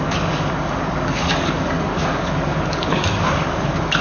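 Bare hand squishing and kneading raw chicken pieces in a yogurt marinade in a steel bowl: soft wet squelches, a few light ticks and one sharp click about four seconds in, over a steady low hum.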